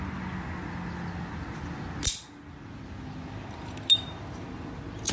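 Gold-plated ST Dupont Line 2 gas lighter: three sharp metallic clicks. The lid snaps shut a little over one and a half seconds in. It flicks open about two seconds later with a short high ringing ping, the lighter's well-known 'cling'. A softer click follows about a second after that as it is lit again.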